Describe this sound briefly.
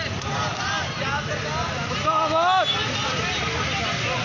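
Crowd of voices talking and calling out together over the steady rumble of street traffic and running vehicles.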